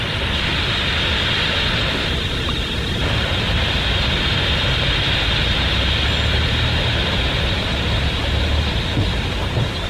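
Steady rushing hiss of a huge flock of semipalmated sandpipers in flight, wheeling low over the water, over a low rumble of wind on the microphone.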